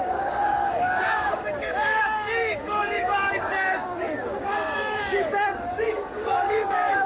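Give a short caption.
A crowd of cricket fans shouting and cheering in celebration, many voices yelling at once.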